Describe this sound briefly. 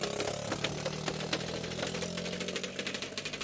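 Paintball gunfire: many rapid, uneven pops of markers firing, over a steady low hum.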